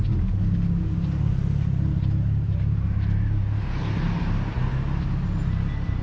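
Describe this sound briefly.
City street traffic.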